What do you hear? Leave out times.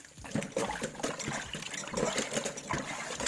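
Tap water pouring steadily into a steel bowl of cut elephant foot yam pieces in a stainless steel sink while hands stir them.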